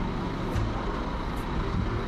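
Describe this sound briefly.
Road and wind noise inside the cabin of an electric van cruising at highway speed, a strong low rumble with no engine note.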